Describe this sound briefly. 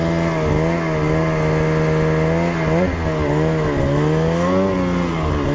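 2024 Ski-Doo Freeride snowmobile's two-stroke engine running under way.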